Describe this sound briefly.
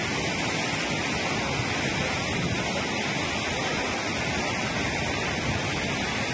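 Steady rushing of a heavy flood release: water pouring through a dam's open spillway gates and crashing into the river below, an even, unbroken noise.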